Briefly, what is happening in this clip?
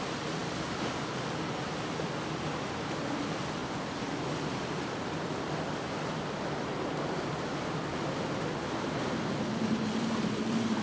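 Motorboats running under way on outboard power, mostly the hiss of water wash with wind on the microphone.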